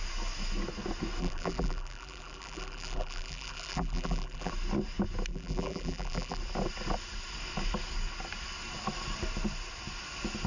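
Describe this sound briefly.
Steady hiss of a fire hose spraying water, with many irregular knocks and bumps close to the microphone.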